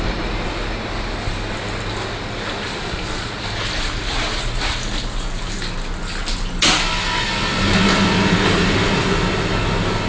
苑裡公有零售市場, Miaoli County - Walking through the market
Walking through the market